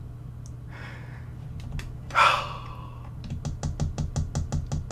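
A man's stifled, breathy laughter: a sharp puff of breath, then a rapid run of short wheezing pulses, about six a second.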